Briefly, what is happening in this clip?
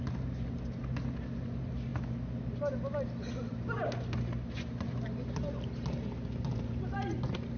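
A basketball bouncing on an outdoor hard court in repeated sharp thuds as players dribble and pass, with players' voices and shouts now and then, over a steady low hum.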